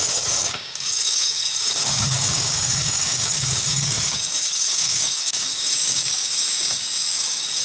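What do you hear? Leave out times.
Handheld electric stone cutter with a diamond blade wet-cutting along the edge of a granite slab: a steady, high-pitched grinding hiss.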